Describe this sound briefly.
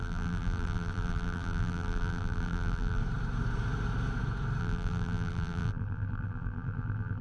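Motorcycle engine running at road speed, its pitch rising and falling as it is ridden through curves.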